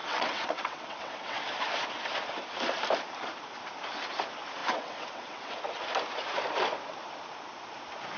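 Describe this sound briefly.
A bundle of dry bamboo poles being handled and carried, the poles knocking and rattling against each other amid crunching on dry leaves and twigs, as a string of irregular knocks over a steady hiss.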